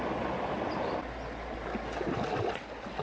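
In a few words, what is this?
stream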